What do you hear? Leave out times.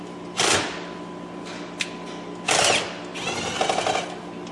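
Cordless drill-driver run in short bursts to back out the small 7 mm screws of a steering column cover.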